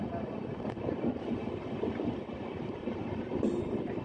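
Passenger coaches of an Indian Railways express running through a station without stopping: a steady rumble of wheels on rail with a few sharp clicks, and a brief hiss about three and a half seconds in.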